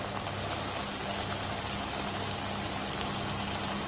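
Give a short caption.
Potato smiley (mashed potato with breadcrumbs) deep-frying in hot oil in an aluminium kadai: a steady sizzle with scattered small pops, while it is left to fry until brownish. A steady low hum runs underneath.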